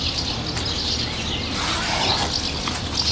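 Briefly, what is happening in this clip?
Many small birds chirping throughout.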